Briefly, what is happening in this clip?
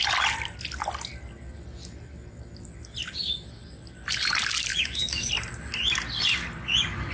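Wet mud squelching and muddy water sloshing in repeated irregular bursts as hands and feet work through a shallow mud pool, with birds chirping.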